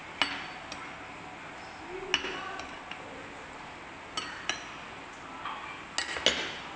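A metal spoon clinking against a glass jar and a glass bowl while pickled peppercorns are scooped out. About seven sharp, irregular clinks, each ringing briefly.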